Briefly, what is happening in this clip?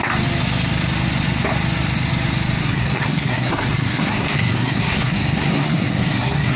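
Komatsu PC45 mini excavator's diesel engine running steadily while digging, with frequent short knocks and clanks from the bucket and rocks as it scoops and dumps clay.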